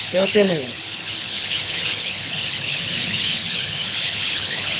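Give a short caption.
Lovebird chicks squealing and chirping, high-pitched, dense and continuous, as they are fed formula from a syringe.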